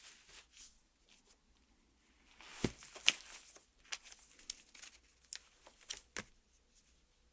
Sound effects > Other
Handling vinyl records
Flipping through vinyl records, turning the cover, removing record from sleeve, flipping vinyl disc in hand. Hojeando discos de vinilo, volteado la carátula, sacando el vinilo de la manga, volteando vinilo.
vinilo, disco, Handling, Longplay, Vinyl, LP, records